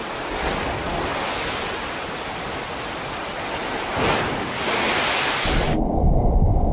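Water sloshing and surging in a cruise ship's swimming pool as the ship rolls in a storm: a steady rushing hiss, with a louder surge about three and a half seconds in. About five and a half seconds in it cuts to a muffled, low rumbling with the highs gone, growing louder near the end.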